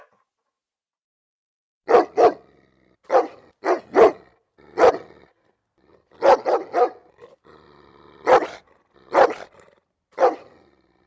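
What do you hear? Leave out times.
A dog barking angrily and loudly in short, sharp barks with uneven pauses between them.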